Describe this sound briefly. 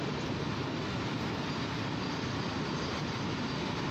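Open goods wagons of a very long freight train rolling past one after another: a steady, unbroken noise of steel wheels running on the rails.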